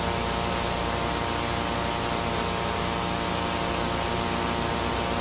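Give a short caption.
A steady electric-sounding hum.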